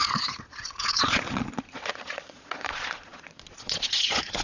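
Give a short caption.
Close-miked chewing of marshmallow and sugar-bead-coated berry jelly candy, with fine, dense crunching and crackling. It comes in bouts with short quieter pauses between them.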